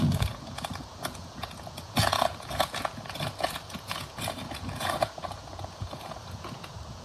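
A trading card pack wrapper being torn open and peeled back by hand: a run of irregular crinkles and crackles, loudest about two seconds in.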